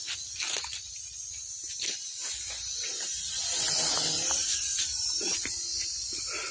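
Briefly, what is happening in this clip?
Small toy quadcopter drone flying overhead, its electric motors and propellers making a steady high-pitched whine, with a few faint clicks.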